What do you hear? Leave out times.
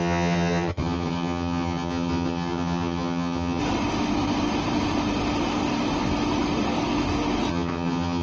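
Truck-mounted loader crane's diesel engine and hydraulics running steadily during a lift.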